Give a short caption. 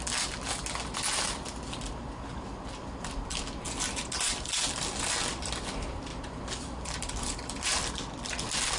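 Foil trading-card pack wrappers being torn open and crinkled by hand: a scatter of short crinkles and rustles.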